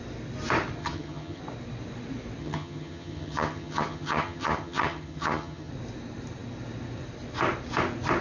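Kitchen knife slicing a tomato on a cutting board, the blade knocking on the board with each cut: one cut, then a run of six about two a second, then four more near the end.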